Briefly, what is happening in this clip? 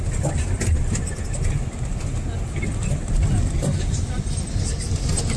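Vehicle driving over rough ground: a steady low engine and road rumble with frequent small knocks and rattles from the bodywork.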